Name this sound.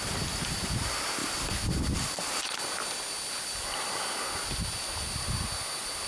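rustling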